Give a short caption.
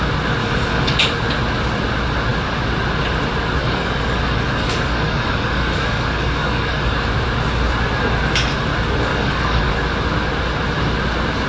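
Kintetsu 6820 series electric train standing at a station, its onboard equipment giving a steady low hum and hiss with faint steady tones. A few light clicks come at scattered moments.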